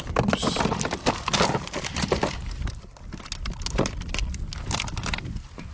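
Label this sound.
knocking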